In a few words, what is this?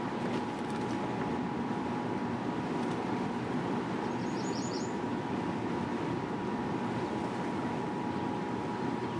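river water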